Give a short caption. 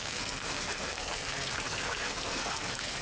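Floodwater flowing steadily: an even, unbroken water noise that holds the same level throughout.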